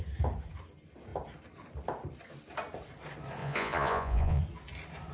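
Kitchen knife cutting hard queso costeño into cubes on a plastic cutting board: a string of short knocks as the blade meets the board, with the loudest knock about three and a half seconds in.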